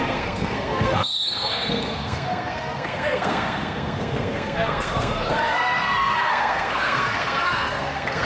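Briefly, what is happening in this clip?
Basketball game sounds in a large gym: a ball bouncing on the hardwood floor amid players' and spectators' voices.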